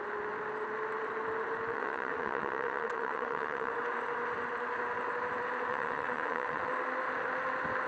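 Joyor S5 electric scooter's motor whining steadily as it accelerates, its pitch rising slowly, over steady wind and tyre rush.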